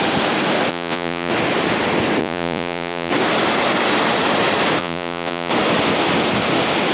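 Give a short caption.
Sea waves breaking and washing among rocks at the shoreline.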